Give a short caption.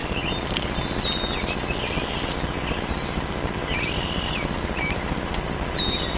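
Birds chirping in short, high calls, scattered throughout, over a steady outdoor hiss.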